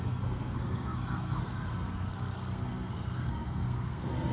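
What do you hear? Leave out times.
Steady low engine hum.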